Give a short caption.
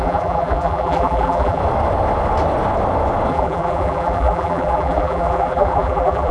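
Passenger train running at speed, heard from inside the carriage: a steady rumble and hum, with faint light ticks in the later part.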